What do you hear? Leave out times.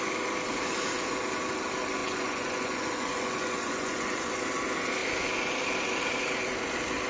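Steady machine hum with several held tones over a wash of water noise, from the pond's fountain aerators churning the water.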